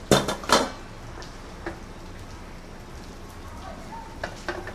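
Dishes and a bottle being handled on a tray, clinking and knocking: three sharp knocks in the first second, then a few lighter taps, over a steady hiss.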